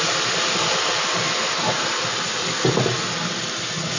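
Blended tomato sizzling in hot oil on fried onions in a pot, a steady loud hiss as it is stirred with a wooden spoon. A brief knock comes about three seconds in.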